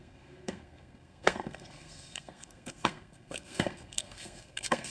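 Badminton rackets hitting a shuttlecock during a rally: a string of sharp, separate hits, the loudest about one and a half seconds in.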